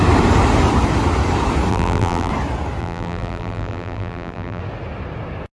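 Kyushu Shinkansen 800-series bullet train passing at high speed: a loud rush of air and wheel noise with a deep rumble, strongest about half a second in and fading over the next few seconds. Near the end the sound cuts out for a moment and another loud train rush begins.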